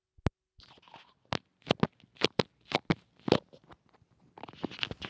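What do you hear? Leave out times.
Close-up ASMR handling sounds: a string of sharp taps and clicks.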